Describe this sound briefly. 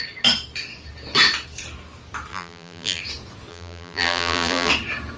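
Metal spoons clinking and scraping against small ceramic rice bowls: a series of separate sharp clinks.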